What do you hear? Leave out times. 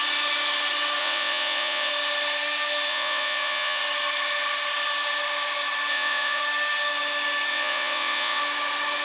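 CNC router's high-speed spindle running and cutting grooves into a wooden cabinet door panel: a steady high whine with several held tones over a rushing noise, some of the tones changing as the cutter moves along the cut.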